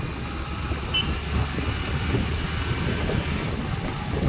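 Scooter running at riding speed in traffic: a steady engine and road rumble, with wind on the microphone.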